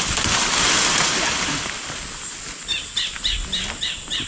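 Leaves and branches rustling with a few snaps as plants are pushed aside, then a bird calling a quick series of short high chirps, about three a second, in the second half.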